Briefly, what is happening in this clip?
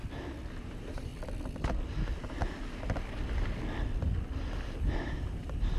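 Wind buffeting the microphone of a camera on a mountain bike riding fast down a dirt trail, over the rumble of the tyres on the dirt. Scattered rattles and clicks from the bike run through it.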